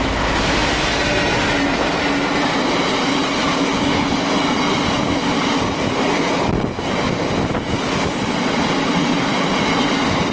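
A GBRF Class 66 diesel freight locomotive, with its EMD two-stroke V12 engine, passes close by. It is followed by a long rake of cement tank wagons rolling past with a steady wheel rumble and hiss, a constant hum, and occasional rail-joint clacks.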